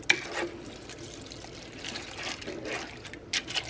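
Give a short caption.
Wooden spoon stirring dry pasta shells through a thin liquid sauce in a pot: irregular wet sloshing and squelching.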